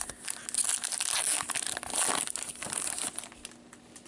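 Foil hockey card pack being torn open and its wrapper crinkled: a dense crackling that fades out about three and a half seconds in.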